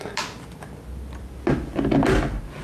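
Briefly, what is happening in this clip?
Mirrorless camera bodies and a small kit lens being handled on a desk: about half a dozen light clicks and taps.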